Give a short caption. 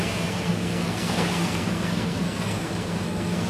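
Ferry's engine running steadily with a low hum, under rushing water and wind.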